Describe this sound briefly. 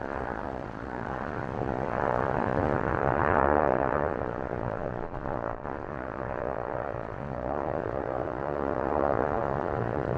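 Distant jet engine noise from an Airbus A350-900's Rolls-Royce Trent XWB engines as the airliner rolls out on the runway after landing.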